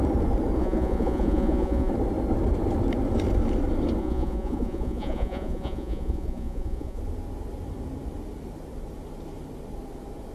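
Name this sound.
car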